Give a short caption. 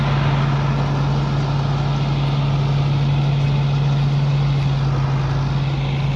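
Tractor engine and the PTO-driven rice thresher it powers, running steadily under load as the thresher strips grain from the rice straw and blows the straw out onto a pile. A continuous, even drone with a strong low hum.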